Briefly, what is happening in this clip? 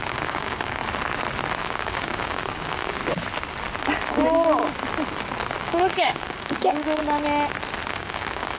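Steady rain falling, a constant hiss made of many tiny drop clicks.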